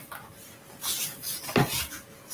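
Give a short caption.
Small objects being handled on a tabletop.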